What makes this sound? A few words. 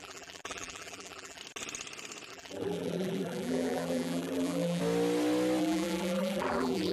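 car engine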